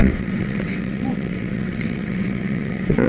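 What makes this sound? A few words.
knocks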